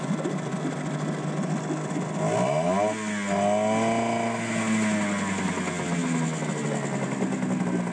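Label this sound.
outboard motor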